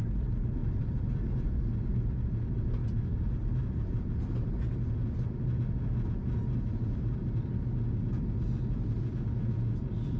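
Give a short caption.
Steady cabin noise of an Airbus A330-300 in flight, heard from a window seat.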